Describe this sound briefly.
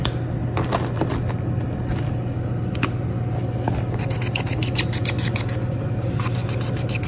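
Felt-tip marker scribbling on a colouring-book page: rapid back-and-forth strokes in several bursts.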